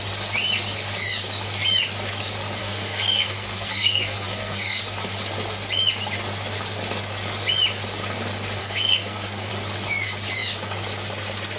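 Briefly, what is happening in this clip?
Birds chirping.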